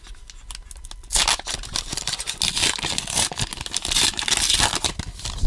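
A Topps Archives baseball card pack's wrapper being torn open and crinkled, in a run of rough ripping bursts, with one short knock just before the end.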